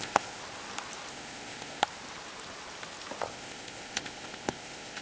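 Light rain falling on wet conifer boughs: a steady soft hiss broken by irregular sharp ticks, the loudest two about halfway through and near the end.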